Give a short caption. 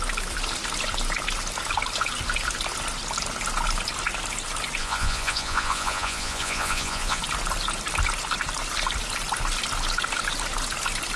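Small spring brook at the source of the Ruhr trickling and splashing steadily, a continuous babble scattered with many small drips.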